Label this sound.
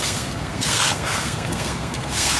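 shovel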